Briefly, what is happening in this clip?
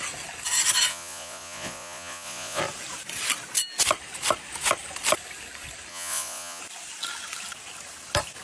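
A cleaver chopping on a wooden cutting board: scattered single cuts and knocks, with two quick runs of rapid chops.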